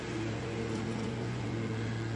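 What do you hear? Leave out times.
Husqvarna lawn mower engine running steadily under load while cutting tall, overgrown grass, a continuous drone that swells and dips slightly.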